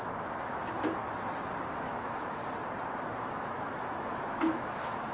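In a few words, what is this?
metal frame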